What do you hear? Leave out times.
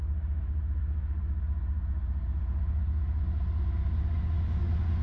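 Two GE ES44AH diesel locomotives hauling a CSX freight train.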